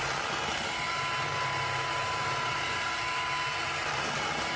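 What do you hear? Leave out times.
Electric hand mixer running steadily, its beaters whipping bread pudding batter in a glass bowl.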